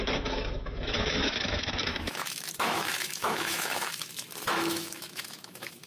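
Car tyre crushing a plastic toy train, with dense cracking and crunching of the plastic. About two seconds in, sealed snack packets are crushed under the tyre instead: three sharp pops as the bags burst, with crinkling and crunching between them, fading near the end.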